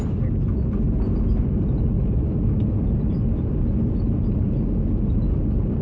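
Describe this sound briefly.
Loud, steady cabin rumble inside an Airbus A330-200 airliner, heard from a window seat.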